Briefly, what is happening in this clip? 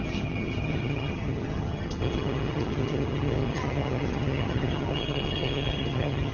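Busy street-market ambience: indistinct crowd chatter over a steady low rumble of road traffic, with scattered clicks and a couple of brief high steady tones.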